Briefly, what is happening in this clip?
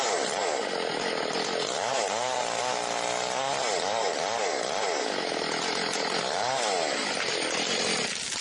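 Two-stroke chainsaw running, its engine revving up and falling back several times.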